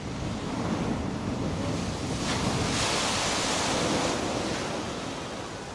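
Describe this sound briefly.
Storm surf breaking against a concrete sea wall.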